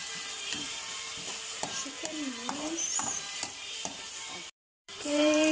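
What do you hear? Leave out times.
Minced chicken sizzling in hot oil with golden-browned garlic in a pan, while a slotted metal spatula stirs it and clacks and scrapes against the pan.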